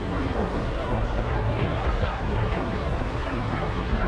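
Wind buffeting the microphone, heaviest in the low end, over waves washing and splashing against the rocks of a jetty.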